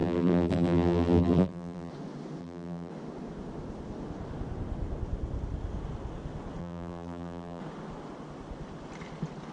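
Ocean surf washing over intertidal rocks with wind on the microphone, loud and close for about two seconds, then dropping suddenly to a softer, steady wash of distant surf and wind.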